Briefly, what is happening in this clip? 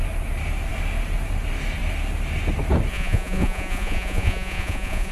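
Wind buffeting the microphone on the open deck of a container ship under way, over the steady noise of the ship itself, with a few brief knocks.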